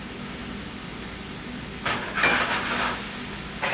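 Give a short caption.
Sliced peppers and mushrooms sizzling in a frying pan while a utensil stirs and scrapes them.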